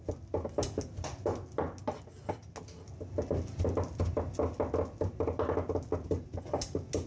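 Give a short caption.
Kokoreç (lamb intestines) sizzling on a flat steel griddle, with a spatula scraping and tongs clicking.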